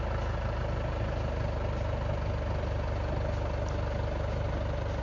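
Skid steer loader's engine idling steadily, a low, evenly pulsing rumble with a steady whine above it, while the raised bucket holds up a load on a chain.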